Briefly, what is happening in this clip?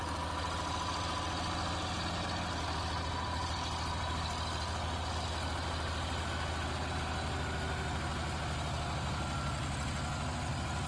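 Farmall 706 tractor's six-cylinder engine running steadily at a low, even note while the tractor is driven with its front loader.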